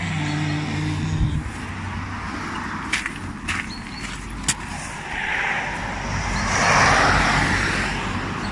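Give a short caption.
Outdoor street sound with irregular low thumps and rumbles of wind and handling on the microphone.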